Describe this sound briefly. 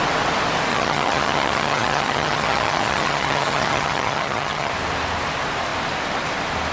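Steady rushing noise of flowing creek water, with a faint low hum underneath.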